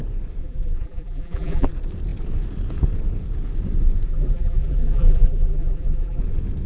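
Wind buffeting a POV camera's microphone on a mountain bike descending a gravel road at about 35 mph, with tyres rumbling over the gravel. A few sharp rattles come from bumps in the track.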